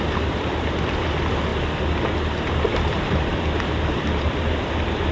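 Steady rushing noise of wind and water on open lake water, with a constant low hum underneath.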